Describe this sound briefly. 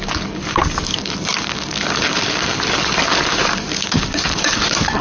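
Wire whisk working a thick fish-paste and egg-white batter in a stainless steel bowl.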